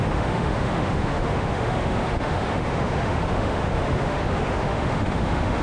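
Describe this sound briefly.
Steady rush of airflow buffeting a wing-mounted camera on an electric airplane in flight, a loud, even wind noise with no clear motor or propeller tone.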